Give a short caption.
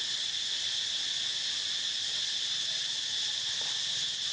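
Steady, unbroken, high-pitched drone of insects, typical of a cicada chorus in the trees.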